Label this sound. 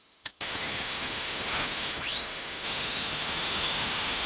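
air tool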